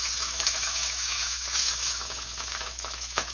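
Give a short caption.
Mackerel fillets sizzling and frying in hot oil in a stainless steel pan.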